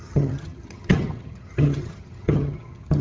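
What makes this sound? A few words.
footsteps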